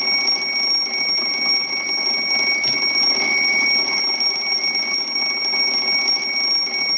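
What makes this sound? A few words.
alarm clock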